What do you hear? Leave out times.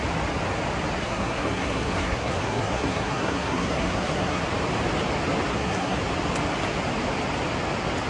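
Steady rush of waterfalls and a mountain torrent, an even roar with no change.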